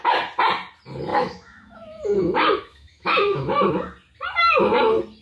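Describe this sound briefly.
Small dog barking at a cat.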